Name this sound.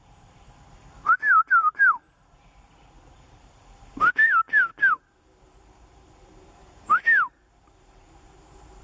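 gaur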